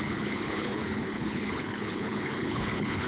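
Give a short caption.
Steady wind buffeting a phone microphone at the shoreline, with small waves lapping at the water's edge and a couple of brief soft bumps.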